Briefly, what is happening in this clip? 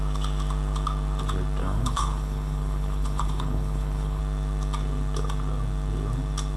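Steady electrical mains hum, with scattered computer keyboard keystrokes as code is typed.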